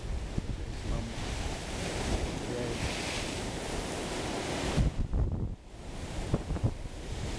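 Rough sea surf breaking and washing against a rocky shore, swelling most about two and a half seconds in, with wind gusting on the microphone in low rumbles.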